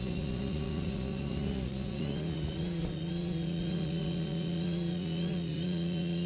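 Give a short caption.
A quadcopter's four brushless motors and propellers whine steadily, heard close from the camera on the drone, as a chord of several tones.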